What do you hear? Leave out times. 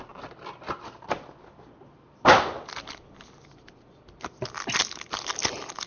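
A hobby box of trading card packs being torn open and the foil packs ripped and handled: irregular crinkling, tearing and clicking.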